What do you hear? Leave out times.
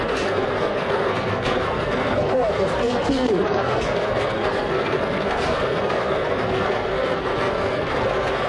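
Lottery ball-draw machine mixing its numbered balls: a steady rushing noise with the balls clattering continuously against the chamber.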